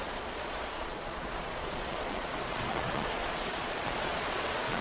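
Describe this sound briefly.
Ocean surf.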